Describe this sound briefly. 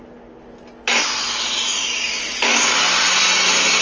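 Makita circular saw ripping plywood. It spins up.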